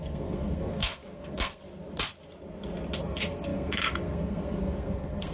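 Hand hammer striking the top die of a guillotine fuller on a hot square bar of tool steel: three loud sharp blows about half a second apart, then a few lighter taps, with a steady low hum underneath. The blows fuller a groove that marks the jaw and pivot end off from the handles.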